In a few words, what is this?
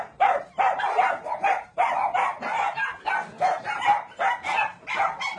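dogs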